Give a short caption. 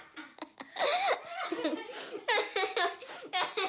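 A woman laughing heartily in repeated bursts.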